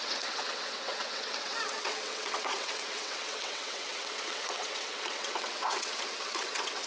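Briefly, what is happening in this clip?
Steady rushing noise of water spray and the moving fishing boat, with irregular sharp slaps and knocks as fish are jerked aboard on poles and land on the deck.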